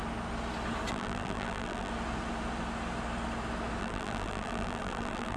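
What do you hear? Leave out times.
Tractor engine running at a steady speed, driving the sawmill through its PTO. The drone holds an even pitch.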